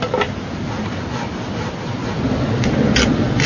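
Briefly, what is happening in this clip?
Hand work on wood: rubbing and scraping.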